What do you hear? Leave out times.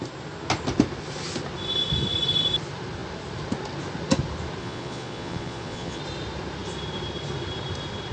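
Plastic housing of an Epson L130 inkjet printer being handled and screwed back together.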